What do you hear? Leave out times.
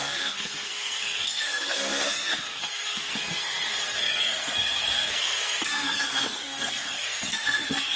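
Makita cordless circular saw running with a steady high whine as it cuts open a cardboard box. The pitch wavers during four rough, noisy spells where the blade bites into the cardboard.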